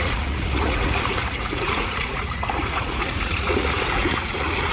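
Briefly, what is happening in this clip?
Pond water sloshing and splashing around a person wading thigh-deep and working a fishing net through the water.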